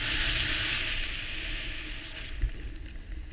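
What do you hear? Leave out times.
Skis sliding and turning on snow.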